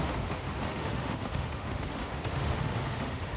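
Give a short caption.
Wind rushing over the microphone of a motorcycle moving at highway speed, with engine and tyre noise mixed in as a steady rush.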